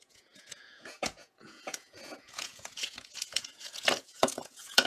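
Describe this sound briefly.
Light clicks and rustles of cards being handled.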